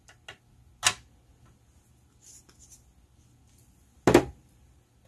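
Light clicks and taps of hands handling art supplies on a desk. There is a sharp tap about a second in, and a louder double knock a little after four seconds, as something is set down.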